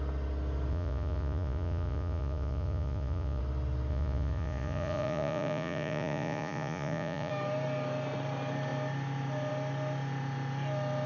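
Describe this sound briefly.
Skid steer engine running steadily.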